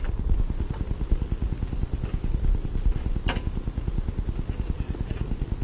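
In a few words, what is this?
wind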